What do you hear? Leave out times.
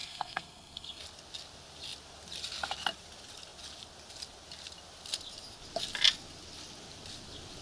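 Wooden spatula tossing a chopped watermelon fruit salad in a bowl.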